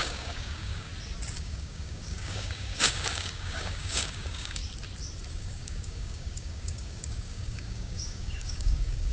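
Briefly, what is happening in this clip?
Hammock tree straps and their metal buckles being handled and threaded: intermittent rustling of the webbing and small clicks, in uneven clusters, with a few footsteps on dry leaf litter.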